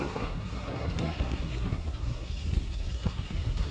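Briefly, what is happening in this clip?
Mondraker Chaser e-mountain bike rolling fast downhill on a dirt trail: wind rushing over the microphone and a steady tyre rumble, with small knocks and rattles from the bike over bumps.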